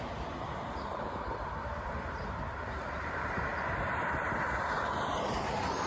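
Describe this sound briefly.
Road traffic on a busy street.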